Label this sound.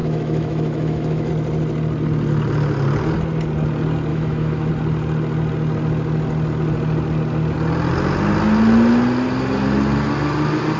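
engine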